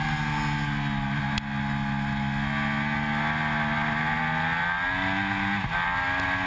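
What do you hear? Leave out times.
Triumph Daytona 675's three-cylinder engine at track speed. Its pitch rises and falls repeatedly as it accelerates out of corners and backs off into them.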